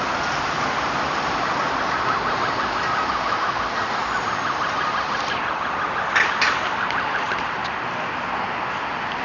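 Steady city traffic noise from cars passing on the boulevard, with two sharp clicks about six seconds in.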